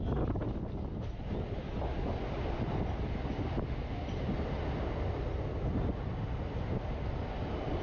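Electric multiple unit (EMU) local train running along the track, heard from its open doorway: a steady rumble with the wheels clattering over the rails and wind rushing past the microphone.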